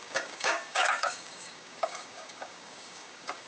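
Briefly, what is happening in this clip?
Scattered metallic clicks and clinks of hand tools working on a stuck carburetor float bowl.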